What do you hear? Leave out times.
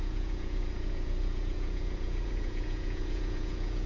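A 2015 Ford Escape's 2.0-litre EcoBoost four-cylinder engine idling: a steady, even low hum.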